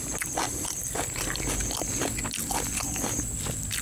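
Close-miked chewing of a mouthful of food: irregular wet mouth clicks and smacks, about two to three a second.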